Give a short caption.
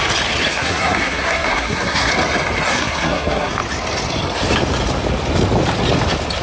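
Stone-crushing plant heard from a distance: a steady low machinery rumble mixed with wind on the microphone.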